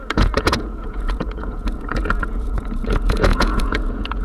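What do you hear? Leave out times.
Mountain bike rolling over a rough dirt track: tyres crunching on dirt and stones, and the bike and camera rattling and knocking over the bumps. It grows louder as the ride goes on.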